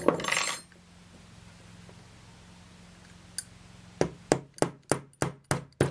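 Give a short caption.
A hammer tapping a brass tube to drive a smaller tube into it.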